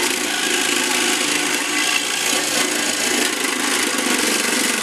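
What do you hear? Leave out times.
A saw cutting through the rusted old exhaust pipe of a 1992 Toyota 4Runner.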